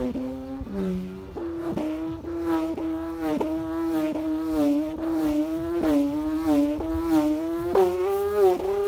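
Khmer kite hummer (ek) with a freshly cut rattan tongue, whirled round on a string so it hums. It gives a steady buzzing drone that swells and wavers with each turn. The drone firms up about one and a half seconds in and climbs a little in pitch near the end as the swing speeds up.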